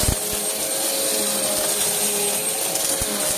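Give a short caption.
Upright vacuum cleaner running over carpet, a steady motor whine with frequent sharp clicks and crackles as crunchy pink and purple debris is sucked up and rattles through it.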